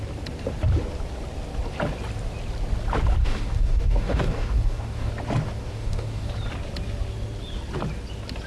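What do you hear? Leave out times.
Water lapping and slapping against a small fishing boat's hull.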